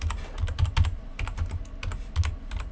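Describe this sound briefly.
Typing on a computer keyboard.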